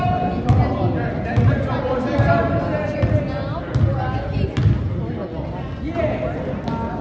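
Basketball being dribbled on a gym floor, a low bounce about once a second, echoing in the hall, with voices in the background.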